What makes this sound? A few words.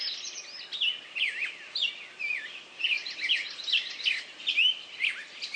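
birds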